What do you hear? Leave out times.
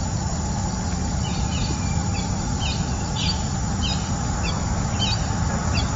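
Outdoor insect chorus droning steadily at a high pitch, with short high chirps scattered throughout.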